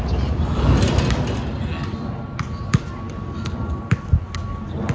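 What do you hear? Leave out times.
Soccer ball being kicked and dribbled on grass: short sharp thuds scattered throughout.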